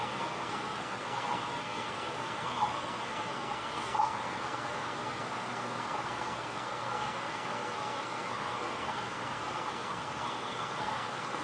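Steady mechanical hiss and hum of room noise, with one brief faint knock about four seconds in.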